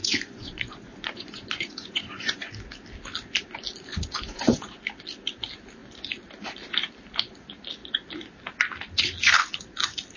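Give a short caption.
Close-miked eating of a chicken liver and gizzard curry meal with rice, green chillies and raw onions: wet chewing broken by frequent crisp bites and crunches at an irregular pace.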